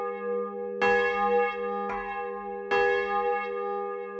Rue de la Vieille Cour, Arcisses, France - Margon -Église Notre Dame du Mont Carmel
Margon (Eure et Loir)
Église Notre Dame du Mont Carmel
la volée